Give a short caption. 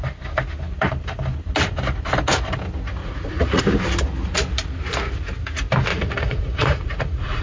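Plastic pry tool working around the bottom cover of a Lenovo ThinkPad T16 Gen 3: irregular small clicks, snaps and light knocks of the plastic panel and its clips against the laptop's case as the cover is loosened.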